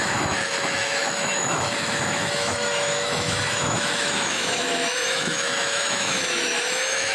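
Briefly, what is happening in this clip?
Electric angle grinder with a sanding disc running continuously while sanding a wooden block. Its whine drops in pitch whenever the disc is pressed into the wood and climbs back when it is eased off, several times over, over a gritty scrubbing of abrasive on wood.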